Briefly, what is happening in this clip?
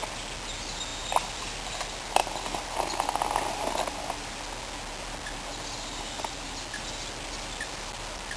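Fixed-spool fishing reel on a feeder rod.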